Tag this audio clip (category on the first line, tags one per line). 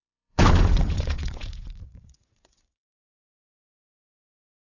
Sound effects > Natural elements and explosions
blast
boulder
Concrete
crater
explosive
impact
impactful
rocks